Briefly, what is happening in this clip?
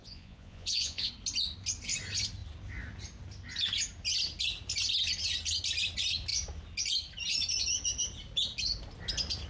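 A flock of lovebirds chattering.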